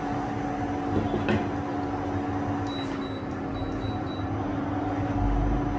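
Steady mechanical hum of a kitchen appliance, with one short knock about one and a half seconds in.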